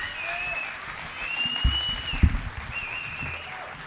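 Concert audience applauding, with several long high whistles from the crowd and a couple of dull thumps about midway.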